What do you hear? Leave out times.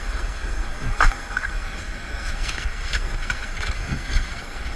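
Shallow creek water running, with a few scattered knocks and scrapes as a shovel digs gravel under the water, over a steady low rumble on the microphone.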